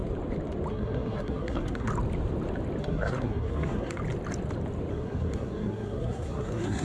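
Steady low rush of flowing river water, with small splashes and gurgles scattered through it.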